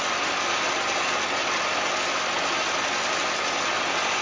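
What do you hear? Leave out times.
Krpan hydraulic log splitter running under power.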